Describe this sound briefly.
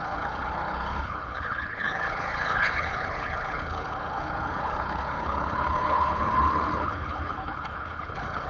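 Go-kart engine heard onboard, rising in pitch again and again as the kart accelerates and dropping back as the driver lifts off for the corners.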